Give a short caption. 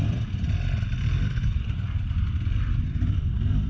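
Dirt bike engines running.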